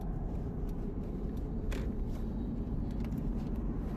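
Steady low rumble of a car driving, heard from inside the cabin, with a few light clicks, the strongest about halfway through.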